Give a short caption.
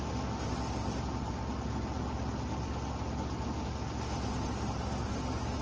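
Tractor-driven paddy thresher running steadily, a constant machine hum with an even pitch and no change in speed.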